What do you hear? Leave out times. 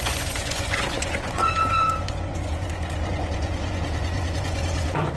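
Vintage Ruston Bucyrus 19-RB cable-operated backhoe working, its engine running steadily throughout.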